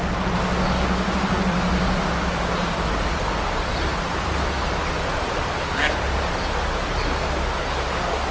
swoosh of a gentle waterfall, ducks swimming around, upset tern on one of the roof, traffic noise from the main street nearby